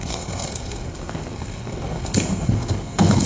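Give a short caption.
Small clicks and scrapes of a hand screwdriver turning the terminal screws on a wall receptacle, with the receptacle being handled.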